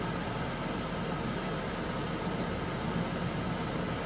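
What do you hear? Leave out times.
Beef fat pieces simmering and bubbling in a wok of cloudy liquid as the tallow renders: a steady, even sound over a faint constant hum.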